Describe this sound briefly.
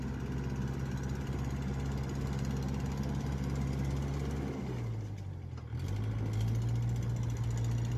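Kubota L4508 tractor's diesel engine running hard as the tractor works through deep paddy mud, a steady drone growing slowly louder.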